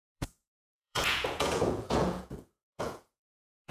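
Pool shot: a sharp click of the cue tip on the cue ball, then about a second later a longer rumbling rattle as the pocketed 8-ball drops and rolls away inside the table, followed by two short knocks of balls striking.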